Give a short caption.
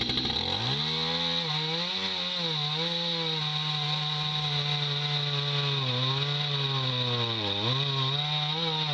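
Two-stroke chainsaw cutting into a tree stump.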